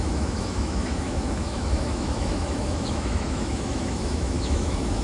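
Outdoor ambience: a steady low rumble with a few faint, short bird chirps about halfway through and again near the end.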